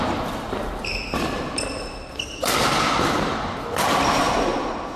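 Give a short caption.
Badminton rackets striking a shuttlecock during a doubles rally: several sharp hits.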